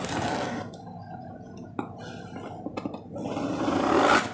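Utility-knife blade scraping and slicing through packing tape on a cardboard box, with a couple of light clicks and a longer, louder scrape about three and a half seconds in.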